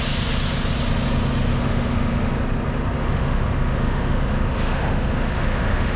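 Semi truck's diesel engine running steadily, heard from inside the cab. Its air brakes let out a loud hiss at the start that fades over a couple of seconds, then a short second hiss about five seconds in.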